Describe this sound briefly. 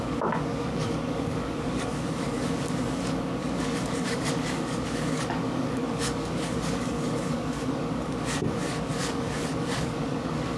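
Hands handling a glitter shaker and a brush: about seven sharp little taps scattered over a faint steady hum.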